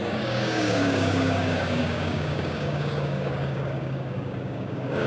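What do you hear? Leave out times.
Engines of a field of dirt-track race cars, heard faintly and far off.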